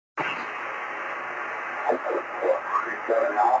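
Amateur radio receiver on a 10 GHz microwave link: hiss limited to a narrow band cuts in suddenly about a third of a second in, then a distant operator's voice comes through the speaker over the hiss from about halfway, speaking call-sign letters. On this path the voice still comes through clearly, not garbled by rainscatter.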